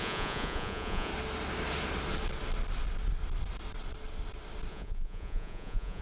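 Airbus A321 jet engines running at taxi idle as the airliner rolls past, a steady roar that grows louder about two seconds in. Wind buffets the microphone underneath.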